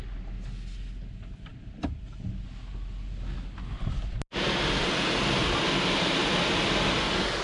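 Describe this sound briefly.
Toyota Sequoia climbing a steep rocky dirt trail: a steady low engine and tyre rumble with a few sharp knocks.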